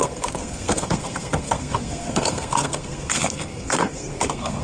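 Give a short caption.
Crinkling of a plastic graham cracker wrapper and light, irregular clicks and taps as the crackers are pulled out and laid into a plastic container.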